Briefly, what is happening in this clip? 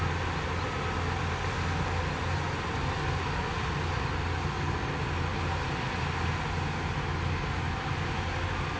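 Heavy diesel earthmoving machinery running steadily, with a reversing alarm beeping in several short runs.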